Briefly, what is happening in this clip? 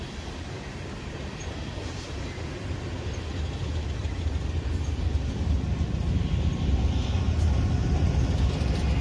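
A loaded coal train's hopper cars rolling past with a steady low rumble of wheels on rail.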